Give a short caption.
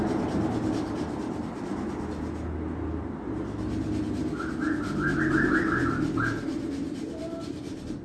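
Whole fresh nutmeg being grated by hand, a continuous scraping of the nut against the grater in quick strokes.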